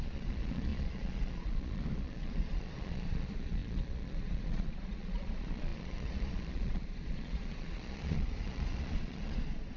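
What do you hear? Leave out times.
A vehicle driving on a rough, unpaved gravel road: a steady low rumble of engine and tyres, with wind buffeting the microphone.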